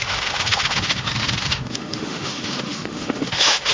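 A brush scrubbing back and forth along a wooden beam: a fast, scratchy rubbing that eases off after about two seconds, with a brief louder rustle near the end.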